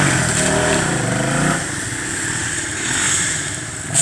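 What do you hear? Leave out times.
Dirt bike engine revving hard in repeated bursts.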